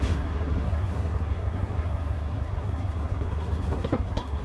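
Steady low background hum. About four seconds in, a few faint ticks come as the oil-paint brush touches the canvas.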